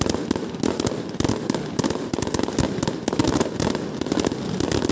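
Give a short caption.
Fireworks display.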